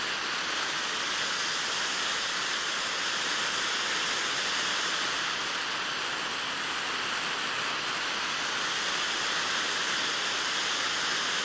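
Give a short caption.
Pyroland White Out volcano, a ground fountain firework, spraying sparks with a loud, steady hiss that holds at the same level throughout.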